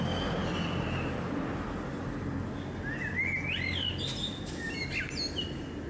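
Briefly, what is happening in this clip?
Songbird chirps and twitters, short quick rising and falling notes in three separate bursts, over a low steady background rumble.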